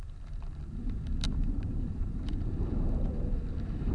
Utena, Lithuania - wind play on the first ice
contact microphones placed on a sheet of first ice